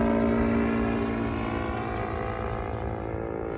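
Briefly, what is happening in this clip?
Engine of a radio-controlled Gipsy Moth scale model plane droning steadily in flight.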